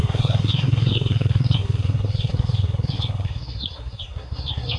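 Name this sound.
motorcycle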